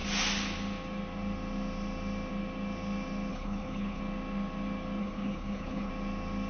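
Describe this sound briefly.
Steady electrical hum of a Stadtbahn light-rail car, with a low pulsing drone and several held whine tones.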